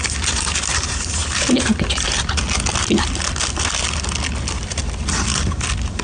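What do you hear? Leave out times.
Thin stamped tissue paper crinkling and rustling as it is handled and tilted, with scattered light taps and patter from embossing powder being sprinkled from a small shaker, over a low steady hum.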